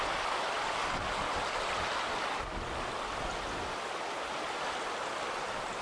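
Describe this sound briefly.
Steady rush of wind and small waves washing over shallow water.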